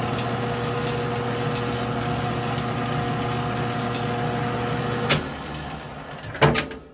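Metal lathe spindle running in reverse with a steady motor and gear hum, backing a threading die off a freshly cut thread. About five seconds in there is a click and the hum winds down, followed by a single sharp metallic knock.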